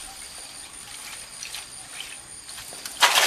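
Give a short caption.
Hands splashing and sloshing in shallow pond water.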